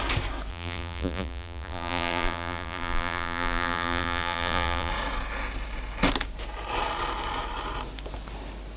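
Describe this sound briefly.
Linocut gouge pushed through a linoleum block in long carving strokes.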